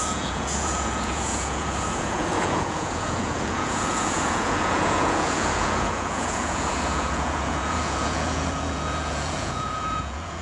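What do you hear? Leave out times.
Heavy diesel vehicle engine running with a steady low rumble.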